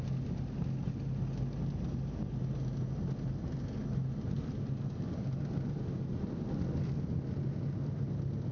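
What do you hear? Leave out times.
Steady cabin noise inside an Embraer ERJ-145 regional jet taxiing, with its Rolls-Royce AE 3007 turbofans at idle: an even low rumble with a constant low hum and no rise in power.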